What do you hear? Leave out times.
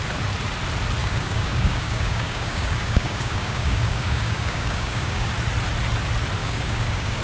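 Heavy rain falling steadily onto a flooded pond, an even hiss of drops hitting water.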